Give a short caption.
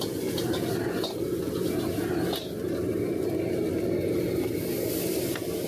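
A gas wok burner running at high flame with a steady rush, while a metal spatula stir-fries vegetables and rice noodles in the wok, giving scattered sharp clanks and scrapes against the metal.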